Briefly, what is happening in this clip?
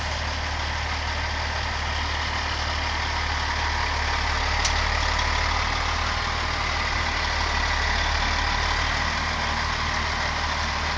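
Diesel engine of a semi tractor idling steadily, a deep, constant hum.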